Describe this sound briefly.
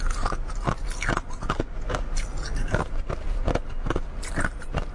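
Clear ice being bitten and chewed close to a lapel microphone: a dense, continuous run of sharp cracks and crunches.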